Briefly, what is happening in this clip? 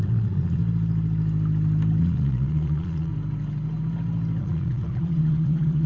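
A 1/10 scale RC crawler's brushed 550 electric motor and gear drivetrain running under throttle while it drives off-road, slowed down to a low, steady hum.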